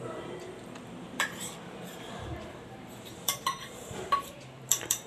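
Metal spoon clinking against a small steel cup and stirring chopped fruit in a bowl: a few sharp clinks, most of them close together in the second half.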